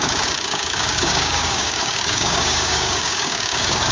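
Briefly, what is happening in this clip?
New Holland 480 tractor's three-cylinder diesel engine running.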